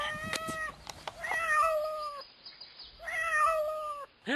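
Animal whining: three drawn-out, high cries of about a second each with short pauses between them, then a louder cry falling in pitch near the end.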